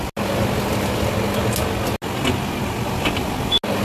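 Steady rumbling background noise with a faint low hum and a few light clicks, cutting out for an instant three times.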